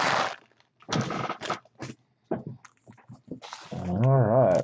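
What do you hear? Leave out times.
Trading-card pack wrappers and box wrapping crinkling and tearing as hands unwrap a hobby box and handle its foil packs: irregular crackles and rustles.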